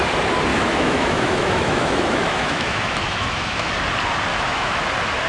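Ocean surf breaking and washing up the beach in a steady rush of noise, with faint chatter from a crowd of beachgoers.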